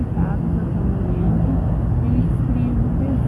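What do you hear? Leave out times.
Indistinct, faint voices over a steady low rumble.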